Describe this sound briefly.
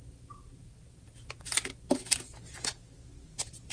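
Coffee drip-bag packets and instant-coffee stick sachets being handled and set down on a desk: a string of quiet rustles, crinkles and light taps of the foil packaging.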